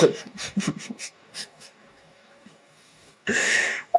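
Handling noise from a phone held close to the face: a run of short clicks and rustles, and a short breathy rush about three seconds in.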